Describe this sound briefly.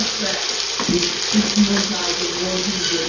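Potatoes and an egg omelette sizzling in two frying pans on an induction hob: a steady hiss of frying with fine crackles scattered through it.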